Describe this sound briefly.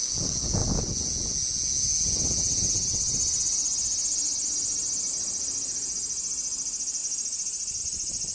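Large brown cicada (aburazemi) singing close by.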